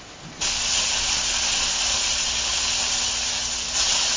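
Smash-burger patties and sliced onions sizzling on a hot Vevor electric flat-top griddle. The sizzle starts suddenly about half a second in and gets louder about four seconds in, as a patty is pressed flat with a metal spatula.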